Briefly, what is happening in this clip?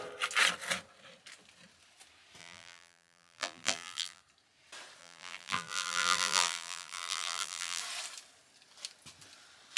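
Straw hand broom sweeping ash and debris out of a brick stove's oven.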